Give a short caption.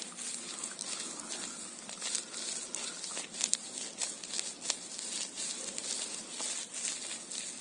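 Plastic grooming tools handled right against the microphone: irregular clicks, taps and crinkling.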